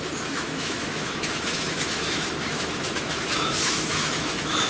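Steady hiss of rain falling on and around the tent.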